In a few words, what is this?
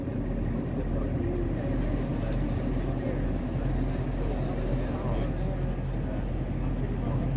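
boat engine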